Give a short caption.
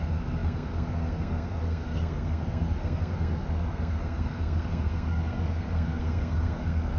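Cabin noise of a diesel SETC AC sleeper bus cruising at highway speed, heard from the front of the bus: a loud, steady low engine and road drone.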